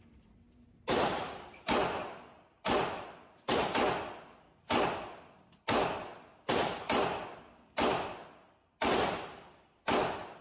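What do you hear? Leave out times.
Pistol fired repeatedly in an indoor shooting range.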